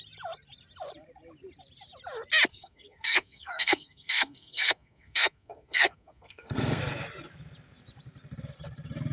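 Grey francolins calling: a few faint short calls, then a run of seven loud, shrill calls about two a second, the typical teetar call. After it comes a short rush of noise, then a low steady hum.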